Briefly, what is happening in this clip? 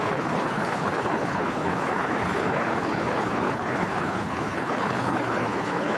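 R68 subway train running along elevated steel track, a steady noise of wheels on rails and the structure.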